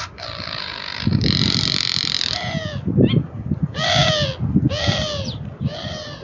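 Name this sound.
crow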